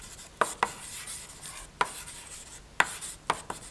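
Chalk writing on a blackboard: a handful of sharp, irregularly spaced taps as the chalk strikes the board, with faint scratching between them.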